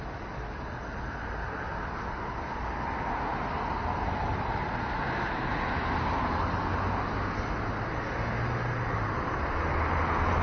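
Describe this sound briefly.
Road traffic: a motor vehicle passing on a street.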